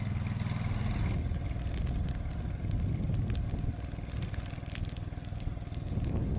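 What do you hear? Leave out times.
Engine of a pickup-based fire brush truck running steadily as it drives off-road, with many crackling and crunching noises over it.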